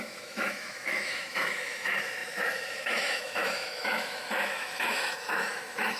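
G-scale model steam locomotive chuffing in a steady beat of about two exhaust puffs a second as it runs past, louder about halfway through.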